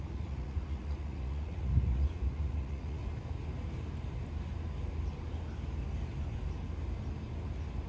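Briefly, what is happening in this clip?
Steady low outdoor rumble of background traffic and air.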